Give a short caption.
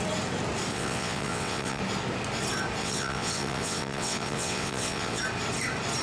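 A hand file held against a steel truck rear axle tube as it turns in a lathe, rasping in quick repeated strokes to smooth the freshly machined spindle surface, over the steady running of the lathe.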